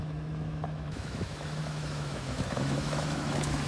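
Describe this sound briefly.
Lifted Jeep Wrangler's engine running, its hum shifting in pitch a few times as it drives, with wind noise on the microphone.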